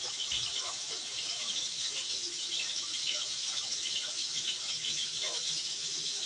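Steady hiss with light clatter of kitchen work.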